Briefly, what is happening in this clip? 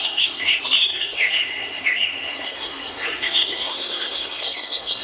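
Several songbirds singing at once, a dense mix of quick chirps and whistled notes.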